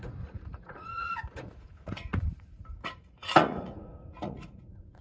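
A steel jack stand is set under a trailer tongue: scattered knocks and scrapes, with one loud metal clank about three and a half seconds in. A chicken clucks briefly about a second in.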